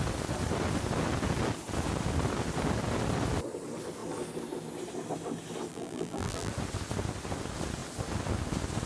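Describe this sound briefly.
Gantry CNC plasma cutter's torch cutting steel plate.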